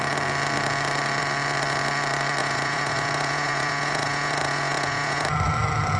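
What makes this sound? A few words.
nitro engine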